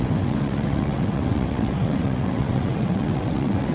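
Steady low outdoor rumble, with faint short high chirps repeating about every second and a half.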